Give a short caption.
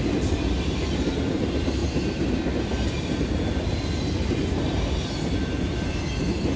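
Freight cars rolling past at speed: a steady rumble of steel wheels on rail, with rail-joint clatter and faint high wheel squeal.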